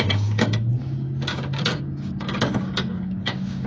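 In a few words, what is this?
ratchet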